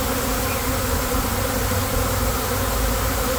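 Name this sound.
honeybee swarm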